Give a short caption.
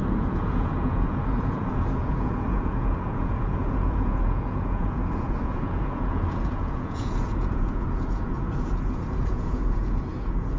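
Cabin noise of an Audi A4 B9 with a 2.0 TFSI four-cylinder petrol engine cruising at motorway speed: a steady low rumble of tyres, road and engine.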